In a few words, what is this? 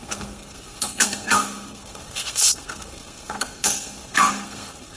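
wrench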